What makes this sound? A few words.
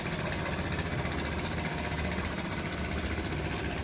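air gun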